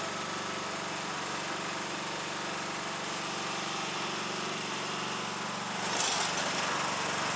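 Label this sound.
riding mower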